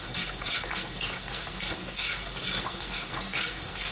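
Chopped garlic sizzling in melted butter in a stainless steel pan, with a plastic spatula stirring and scraping the pan in short strokes about twice a second.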